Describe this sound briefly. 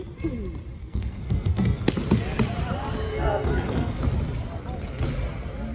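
A soccer ball being kicked and bouncing on a hardwood gym floor, with repeated short knocks and children's voices calling out, echoing in a large hall.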